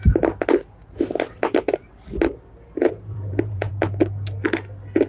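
Close-miked eating: a string of crisp crunches and chewing clicks, a few a second and irregular, as food is bitten and chewed.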